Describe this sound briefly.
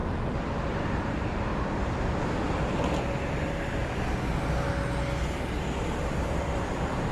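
Steady rumble of a works-railway train running, with a constant thin whine over it.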